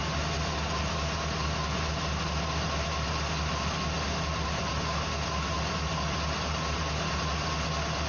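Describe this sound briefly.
Gasoline engine of a 2005 Chevy Express G2500 van idling steadily at about 550 rpm. The engine has a P0300 random cylinder misfire code and a complaint of running rough.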